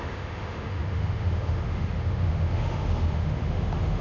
Sec., Bao’an St., Shulin Dist., New Taipei City - In the underground passage
In the underground passage, the railway tracks
Zoom H4n XY+Rode NT4